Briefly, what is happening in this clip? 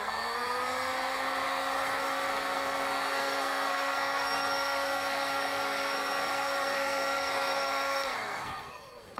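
Handheld electric heat gun switched on.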